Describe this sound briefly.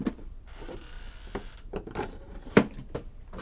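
Trading cards and a small cardboard card box handled on a tabletop: scattered clicks and taps as the box and cards are set down.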